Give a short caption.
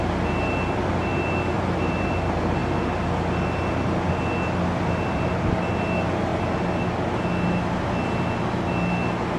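NJ Transit Arrow III electric multiple-unit train standing at the platform, its equipment humming steadily, with a high beep repeating evenly throughout.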